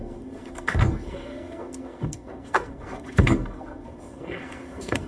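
Scattered sharp clicks and knocks of hands handling and twisting a plumbing fitting on a pipe stub.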